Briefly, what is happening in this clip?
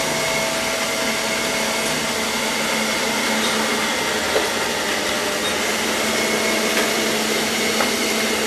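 ILIFE V5S robot vacuum running on a bare floor.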